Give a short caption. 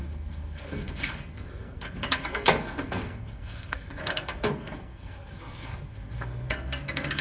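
Hand wrench clicking and clanking on a stubborn, seized bolt under a vehicle, in irregular bunches of sharp metal clicks.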